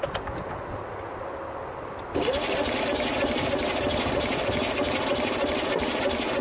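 Starter motor cranking the Smart Fortwo 451's 1.0-litre three-cylinder petrol engine for about five seconds, beginning a couple of seconds in after a few light clicks, without the engine firing. Cranked against a compression gauge on the first cylinder, it builds only about 50 psi where 150–160 is expected: very low compression, the reason this engine will not start.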